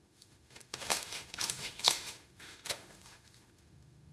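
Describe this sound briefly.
Glossy clear slime being stretched and pulled by hand, giving sticky crackling and a few sharp pops.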